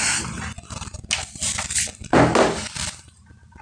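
Scattered light clicks and knocks of things being handled at a whiteboard, with one louder short thump about two and a half seconds in.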